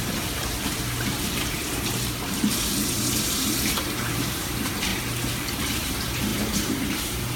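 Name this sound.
water tap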